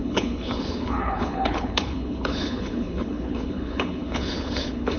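Scattered light clicks and taps of small metal parts and hand tools being handled, with brief scraping or rustling in between, over a steady low hum.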